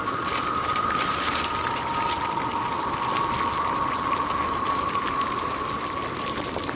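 Steady crackling hiss, dense with fine ticks, with a faint high tone held underneath.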